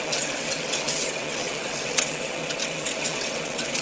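Steady low motor hum on board a yacht, pulsing evenly, with a few faint clicks over it.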